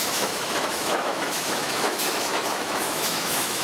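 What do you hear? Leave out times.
Sawmill lumber stacker with dual forks running: a continuous clatter of machinery with frequent sharp knocks as boards are moved and laid into a layer.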